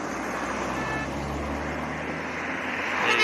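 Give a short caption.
Outdoor sound from phone recordings near a fireworks blast site. First there are vehicle sounds.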